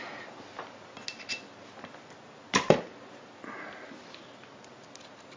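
Light metallic clinks and taps of small parts and tools being handled while reassembling an airsoft sniper rifle. A sharp double click about two and a half seconds in is the loudest sound.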